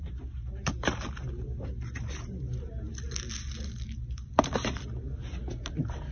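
Crinkling and rustling of something being handled, with a few sharp clicks, the loudest about a half and four seconds in, over a steady low hum.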